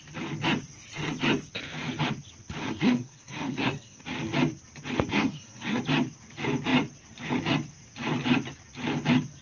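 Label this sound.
hand tool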